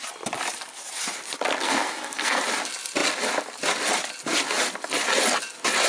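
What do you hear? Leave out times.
Dry beech wood chips rustling and crunching as they are shaken out of a cardboard box and pushed by hand into a smoke-generator pipe, with the cardboard box rustling too: an irregular run of short rustling bursts.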